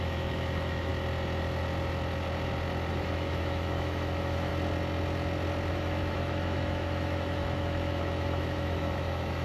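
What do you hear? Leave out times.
Motorcycle engine running steadily at an even pitch while riding, with no change in revs, heard very loud and close from the rider's position.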